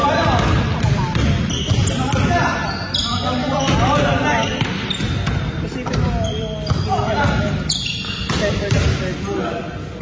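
Pickup basketball on a gym's hardwood court: a basketball bouncing, with repeated sharp thuds, short high sneaker squeaks several times, and players calling out, all echoing in the large hall.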